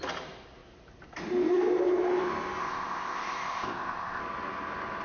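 Acra-Turn gap bed engine lathe starting up about a second in, with its 10 hp motor and spindle whine rising in pitch over about a second on the soft start, then running steadily at speed.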